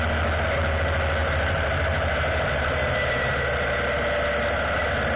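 Indian Vintage motorcycle's V-twin engine running steadily under way, heard close up from a camera mounted on the legguard.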